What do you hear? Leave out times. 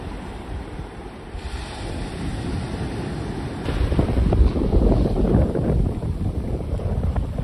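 Small sea waves breaking and washing up on a sandy shore, with wind buffeting the microphone.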